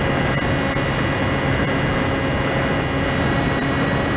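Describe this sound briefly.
Onboard sound of an FMS Red Dragonfly RC model airplane in flight: a steady whine from its electric motor and propeller over rushing wind noise.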